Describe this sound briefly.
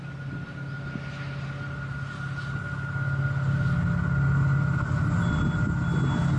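EMD WDP4-class diesel-electric locomotive, with its two-stroke V16 engine, approaching at speed under power at the head of a passenger train.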